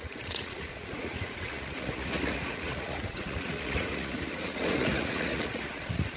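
Wind buffeting the microphone in uneven gusts, growing gradually louder.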